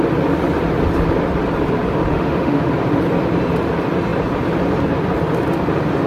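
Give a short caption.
Steady hum of a room fan running.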